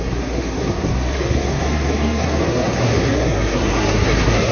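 City street traffic noise with a bus's engine running close by: a steady low rumble that grows slightly louder.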